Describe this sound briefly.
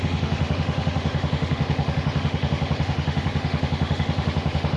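A motor boat's inboard engine running steadily, a deep, fast, even chugging that holds the same speed throughout.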